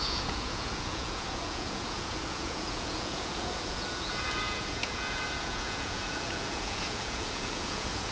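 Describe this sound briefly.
Steady outdoor background noise: a low rumble of distant city traffic mixed with wind on the microphone.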